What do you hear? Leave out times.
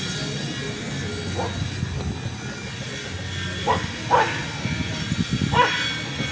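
Dog barking.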